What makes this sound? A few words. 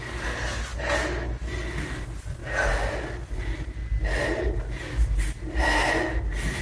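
breathing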